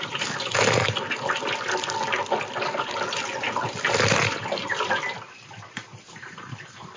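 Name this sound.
water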